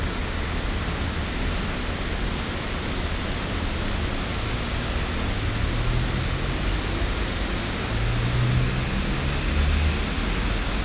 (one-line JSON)
{"title": "Xiping Rd., Douliu City - The train passes by", "date": "2017-03-03 18:21:00", "description": "The train passes by, Traffic sound", "latitude": "23.71", "longitude": "120.54", "altitude": "52", "timezone": "Asia/Taipei"}